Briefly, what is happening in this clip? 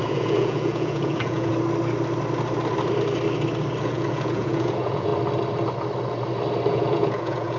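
Drill press motor running steadily while drilling holes in an aluminium part.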